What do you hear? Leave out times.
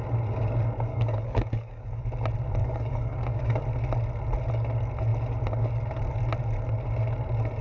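Steady low rumble of wind and road vibration on a bicycle's handlebar-mounted GoPro Hero 4 while riding, with faint ticks and rattles.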